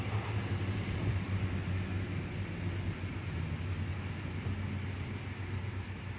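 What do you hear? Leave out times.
Hitachi rigid haul truck's diesel engine running with a steady low drone.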